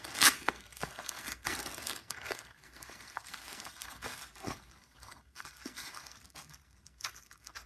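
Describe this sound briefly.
Plastic courier mailer pouch being handled and opened by hand: irregular crinkling of the thin plastic in short bursts.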